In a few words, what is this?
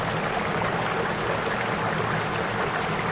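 stream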